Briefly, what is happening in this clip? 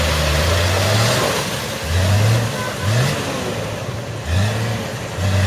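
Nissan Patrol GR's engine revving in repeated short bursts as the 4x4 strains while bogged in deep mud and being towed out.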